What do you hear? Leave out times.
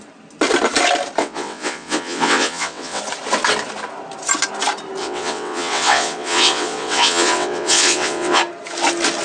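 Items being rummaged through in cardboard boxes: irregular clatter and knocks of hard plastic, cardboard and bottles being picked up and set down, with plastic-bag rustling between them.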